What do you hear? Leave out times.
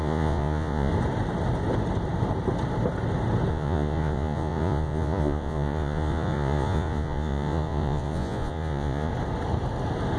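An Acura driving on a gravel road, heard from inside the cabin: steady tyre crunch and road noise over the engine, with a few sharp ticks of stones.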